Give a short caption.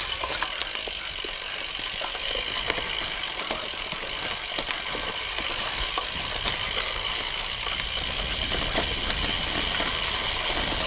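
A carbon gravel bike rolling over a leaf-covered dirt trail: continuous tyre and drivetrain noise with knocks and rattles from the bumps, and wind rumbling on the microphone.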